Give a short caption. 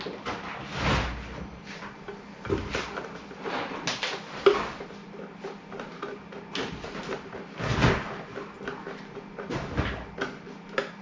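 Irregular clicks, knocks and scrapes of hard plastic parts being handled and pressed together into a black plastic controller housing.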